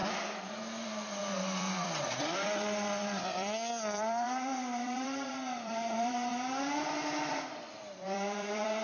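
Rally car engine at full throttle on a gravel stage, revs held high but wavering as the throttle is worked, with a sharp dip about two seconds in and a brief drop near the end, over a hiss of gravel thrown up by the tyres.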